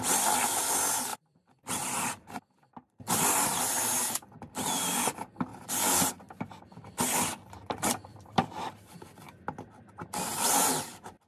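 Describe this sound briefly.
Ryobi cordless drill with a twist bit boring a ring of small holes through a white-faced wooden board. It runs in many short on-off bursts.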